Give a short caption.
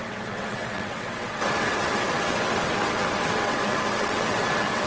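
Claas Lexion 8800 combine harvester at work cutting and threshing wheat.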